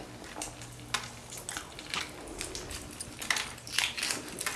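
Shell being peeled by hand off a hard-boiled egg: an irregular scatter of small crackling clicks.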